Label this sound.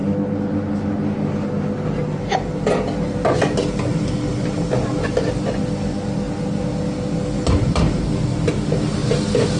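dishes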